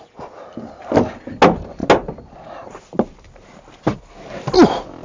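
Footsteps, then the driver's door of a Mk8 Ford Transit van being opened and someone climbing into the cab: a series of separate knocks and clicks of the latch and door, with a louder knock near the end. The engine is not yet running.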